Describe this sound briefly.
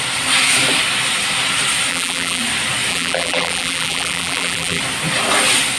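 Pork and tomatoes sizzling in a metal wok while a metal spatula stirs them, with a handful of sharp scrapes and knocks of the spatula against the pan.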